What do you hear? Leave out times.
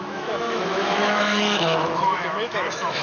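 Ferrari sports cars accelerating hard one after another, engines revving up in several rising sweeps that drop back at each gear change.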